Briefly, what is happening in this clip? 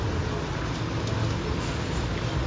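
Slow, stop-and-go road traffic of buses and cars, their engines idling in a steady low rumble.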